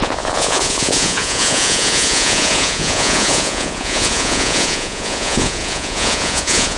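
Rustling and shuffling with many soft scattered clicks and scrapes: a handheld camera being handled while people move about on a tile floor.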